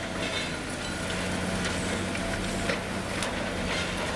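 Liebherr 954 demolition excavator's diesel engine running steadily under load, with scattered cracks and crunches of concrete being broken by its hydraulic crusher jaws. The sound cuts off suddenly near the end.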